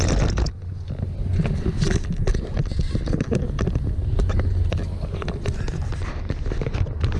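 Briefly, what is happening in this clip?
Camera-handling noise: knocks, clicks and rubbing as a suction-cup camera mount comes off the truck's windshield and is pressed back on. Under it runs the steady low hum of the truck's engine.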